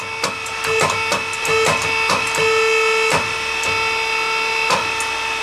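Hydraulic forging press running under power as the ram presses down: a steady whine with scattered sharp clicks. It cuts off at the end as the new limit switch stops the press at the set thickness.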